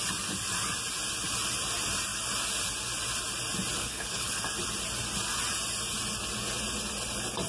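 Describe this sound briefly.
Mocotó and seasonings frying in an open pressure cooker: a steady high sizzling hiss, with a few knocks and scrapes of a wooden spoon against the pot.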